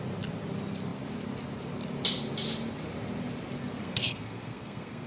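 Spoon and fork scraping through a lettuce salad on a plastic plate. There are two short scrapes close together about two seconds in and a sharper one about four seconds in, over a steady low hum.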